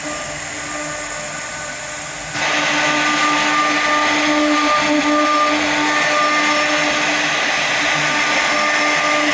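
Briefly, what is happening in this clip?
The spindle motors of a Woodstar 1325 CNC router run with a steady whine while their router bits carve relief patterns into wood panels, with a rasping cutting noise underneath.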